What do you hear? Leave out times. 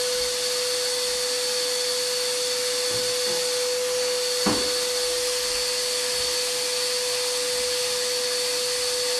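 Steady whirring of an electric motor moving air, with a constant whine over a rushing hiss.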